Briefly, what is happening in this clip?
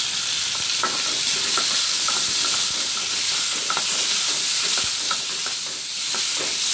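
Chopped tomatoes, onions and curry leaves sizzling in hot oil in a metal kadai, with a plastic spatula scraping and knocking against the pan as they are stirred.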